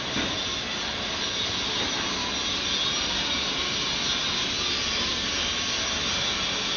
langenfeld, steel factory
industry - recording ion a factory for steel production- company Schmees - here: feinschliff der stahlform
soundmap nrw/ sound in public spaces - in & outdoor nearfield recordings
Langenfeld, Germany